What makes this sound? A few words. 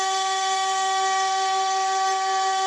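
civil defense siren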